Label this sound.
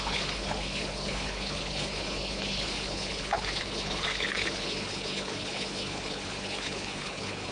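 plastic bag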